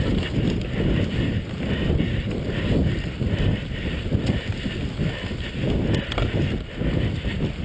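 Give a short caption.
Wind buffeting the microphone of a camera riding on a mountain bike, mixed with the rumble of knobby tyres on a rough dirt trail. Now and then the bike gives a brief knock or rattle over bumps.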